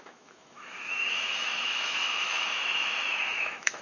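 Steady airy hiss of a long draw through a GG Amadeus Transformer RBA rebuildable atomizer in dripper mode on a vape mod, lasting about three seconds. A short click follows just before the end.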